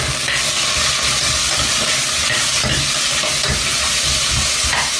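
Onion chunks sizzling in hot olive oil in a stainless steel pot, stirred with a metal spoon that clinks and scrapes against the pot again and again.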